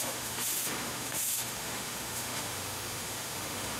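Sewing thread being drawn through layers of plastic-coated shelf liner during hand blanket stitching: a few faint rubbing, rustling strokes in the first second and a half, then quiet.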